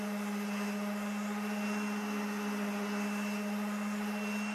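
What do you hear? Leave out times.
Erbauer ERO400 400 W random orbital sander on full speed with a 60-grit disc, giving a steady motor hum and sanding hiss against painted wood.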